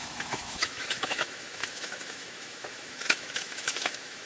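Cardboard product box being opened and a paper letter handled: scattered light taps, scrapes and paper rustling, with the sharpest knock about three seconds in.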